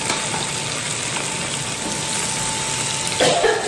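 Sliced calabresa sausage and onion frying in a pressure cooker pot, a steady sizzle. Near the end a wooden spoon stirs and scrapes the pot.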